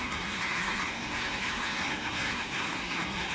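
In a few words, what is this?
water pump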